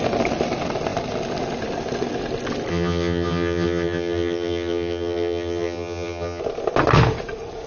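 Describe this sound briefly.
Crystal stainless-steel electric kettle heating water.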